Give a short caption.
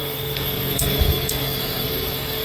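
StepperOnline A6 100 W AC servo motor and its drive running faintly as the motor homes to its encoder's Z marker: a low, steady hum.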